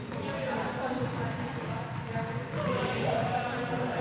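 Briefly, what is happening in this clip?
Several people's voices chattering in a large gym hall, with a few sharp knocks like balls bouncing on the floor.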